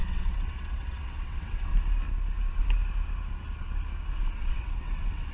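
Motorcycle moving slowly, its engine running with a steady low rumble, heard through a helmet-mounted action camera.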